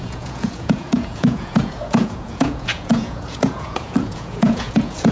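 Gallon jug of white glue glugging as it is tipped and poured into a plastic bowl: a quick, uneven run of short glugs, about three a second.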